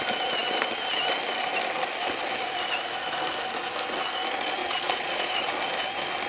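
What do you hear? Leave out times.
Option-O Lagom Mini electric grinder with 48 mm conical burrs grinding a 10 g dose of coffee beans at a pour-over setting.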